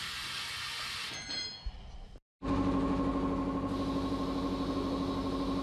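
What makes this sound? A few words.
engine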